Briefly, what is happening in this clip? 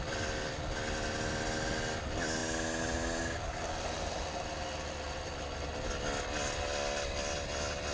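Small two-stroke motorized-bicycle engine running at a steady cruise, its buzzing pitch drifting slightly up and down.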